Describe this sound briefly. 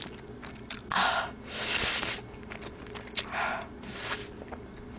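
Close-up eating sounds of a person slurping and chewing spicy stir-fried instant ramen (Buldak bokkeum-myeon).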